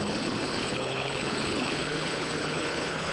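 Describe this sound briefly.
Radio-controlled model airplane's motor and propeller droning steadily, heard from a camera on board, under a heavy rush of wind noise.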